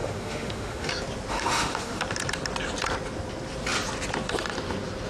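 A standing crowd hushed for a moment of silence: scattered small clicks and rustles, with a faint steady hum underneath.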